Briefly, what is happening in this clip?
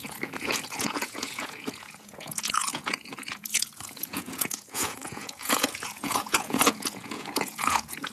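Close-up crunching bites and chewing of crispy fried chicken coated in cheese-style seasoning powder, a dense run of crisp crackles that comes and goes with each bite.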